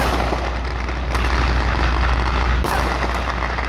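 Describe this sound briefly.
Fireworks going off.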